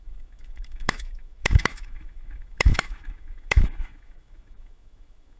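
Volley of shotgun shots: about six sharp reports over roughly three seconds, some in quick pairs.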